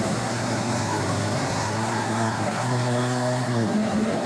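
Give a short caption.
Off-road 4x4's engine running under load, its pitch rising and falling as the throttle opens and closes.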